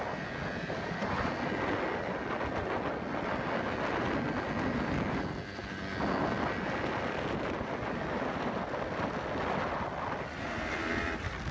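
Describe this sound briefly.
ATV engine running steadily while riding over sand dunes, with wind noise on the microphone.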